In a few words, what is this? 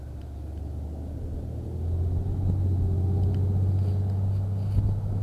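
engine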